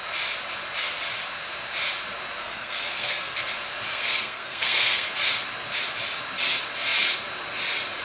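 Vivalto double-deck regional train running at speed, heard from inside the coach: a steady rolling rumble broken by short hissing rushes every second or so.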